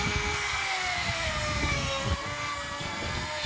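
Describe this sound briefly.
Handheld electric trim router running at high speed and cutting along the edge of a PVC laminate sheet: a steady high whine whose pitch sags and recovers several times as the bit cuts.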